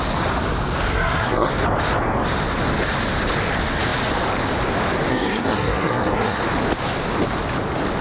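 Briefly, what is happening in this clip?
Whitewater rushing and spraying close around a surfboard-mounted action camera as a surfer rides a wave, with wind on the microphone.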